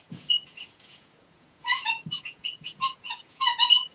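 Dry-erase marker squeaking on a whiteboard in short strokes as words are written: a few squeaks at first, then a quick run of them from about two seconds in.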